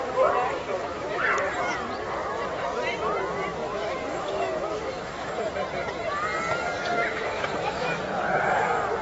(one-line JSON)
{"title": "Oyonnax, France - Lac Genin (Oyonnax - Ain)", "date": "2022-08-28 14:00:00", "description": "Lac Genin (Oyonnax - Ain)\nDernier week-end avant la rentrée scolaire\nLe soleil joue avec les nuages, la température de l'eau est propice aux baignades\nla situation topographique du lac (dans une cuvette) induit une lecture très claire du paysage sonore.\nZOOM F3 + Neuman KM184", "latitude": "46.22", "longitude": "5.70", "altitude": "847", "timezone": "Europe/Paris"}